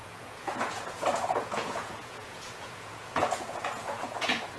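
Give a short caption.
Kittens scrambling in and around a plastic pet carrier.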